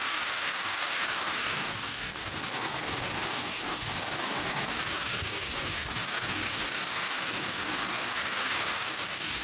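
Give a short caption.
Handheld steam-cleaner wand jetting steam onto a car's bodywork: a steady, loud hiss.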